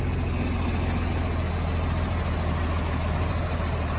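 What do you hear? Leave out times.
John Deere 4320 tractor's diesel engine idling steadily, a constant low hum with no revving.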